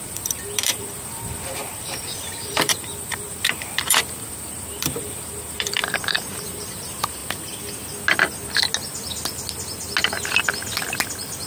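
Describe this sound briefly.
Scattered light clicks and taps of snail shells and chopsticks knocking against bowls and a pan as cooked snails are handled, over near silence.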